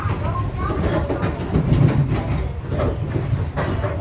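Running noise of a Taiwan Railways Tze-Chiang express train heard from inside the carriage: a steady rumble with scattered clicks from the wheels on the rails.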